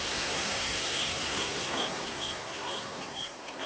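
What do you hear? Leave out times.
Ocean surf breaking and washing over a rocky shore, swelling and ebbing in long surges. A bird chirps in quick repeated runs of short calls over it.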